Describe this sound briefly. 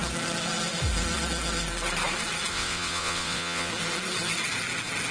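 Handheld high-speed rotary grinder with a carbide burr, running as a steady high whine while it rasps aluminium out of the port of a Yamaha Jupiter Z cylinder head during porting.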